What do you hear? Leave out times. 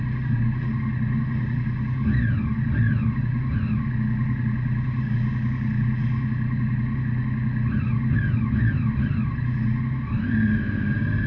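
Motorcycle engines idling in a stopped group, with throttle blips rising and falling in pitch several times.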